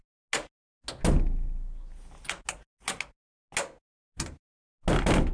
Open close lock unlock door
Open and close lock and unlock door
close, door, lock, open, unlock